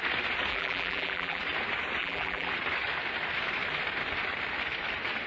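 Studio audience applauding, a steady even clatter of many hands clapping that starts just as the orchestra's final chord stops.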